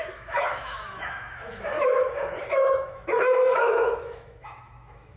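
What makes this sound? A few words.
dog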